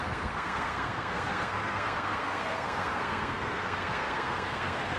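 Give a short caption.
Steady noise of fast highway traffic: the tyres and engines of cars and trucks passing on a multi-lane road.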